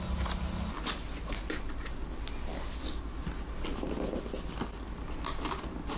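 Scissors snipping through the seal of a cardboard box, then scattered clicks and rustles of the cardboard lid and flaps being handled and lifted open.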